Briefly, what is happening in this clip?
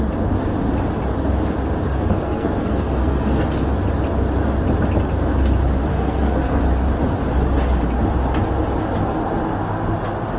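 EGT6 electric tram running on its track, heard from the driver's cab.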